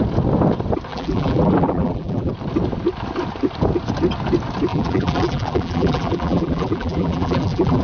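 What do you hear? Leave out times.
Wind buffeting the microphone on a moving horse-drawn cart, with the cart's irregular rattling and knocking as it jolts along a dirt track.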